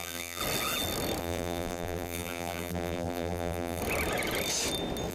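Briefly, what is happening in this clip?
Spinning reel being cranked, a faint fast mechanical ticking, over a steady low rush.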